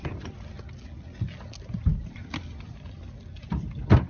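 Low, steady rumble inside a car's cabin, with scattered light knocks and rustles from a phone being handled.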